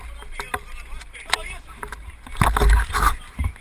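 Wind rumbling on a body-worn camera's microphone, with scattered knocks and handling thumps, the loudest a little past halfway; faint, indistinct voices underneath.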